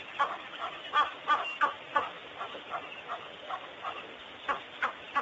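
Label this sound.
animal call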